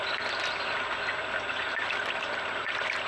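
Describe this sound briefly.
A male common blackbird bathing in a shallow stone birdbath: many quick, sharp splashes and flicks of water as it dips and shakes its wings.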